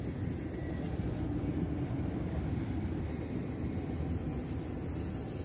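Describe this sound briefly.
A freight train's enclosed autorack cars rolling past close by, with a steady noise of wheels on the rails.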